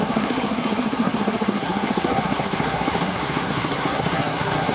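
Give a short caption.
Single-cylinder diesel engine running steadily and driving a rice milling machine by belt.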